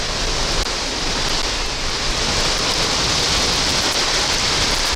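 Wind buffeting the microphone: a loud, steady rush of noise with a gusty low rumble.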